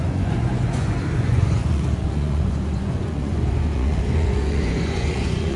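Road traffic going by on the street, with a passing vehicle growing louder in the second half.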